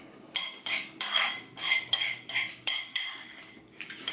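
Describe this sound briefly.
A ceramic spoon scooping and clinking against a ceramic plate.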